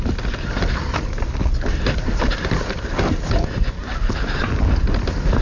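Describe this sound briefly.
Specialized Levo SL electric mountain bike riding a dirt forest trail: a steady low wind rumble on the microphone, with frequent sharp clicks and rattles from the bike as it runs over the bumps.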